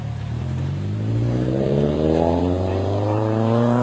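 Road vehicle's engine accelerating, its pitch climbing steadily over about three seconds as the revs build.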